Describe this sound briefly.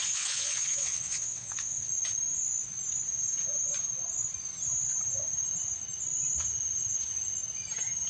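Steady high-pitched insect drone in woodland.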